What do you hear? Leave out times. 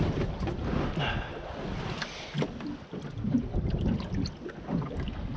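Wind buffeting the microphone on a boat at sea, a steady low rumble, with a dozen or so scattered knocks and clatters as gear and a live squid are handled on deck.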